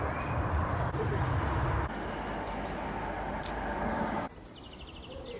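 Forest outdoor ambience. A steady rushing noise gives way, about four and a half seconds in, to a quieter background in which a small bird sings a short, rapid trill of repeated high notes.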